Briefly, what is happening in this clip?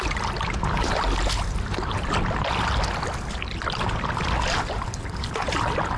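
Water sounds from a stand-up paddleboard on open water: irregular small splashes and drips around the board and paddle, over a steady low rumble.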